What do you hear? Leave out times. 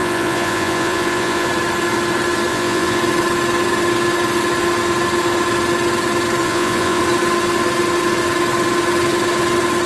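A steady mechanical hum with a fixed drone, with a few light knocks of a wooden spatula against the frying pan.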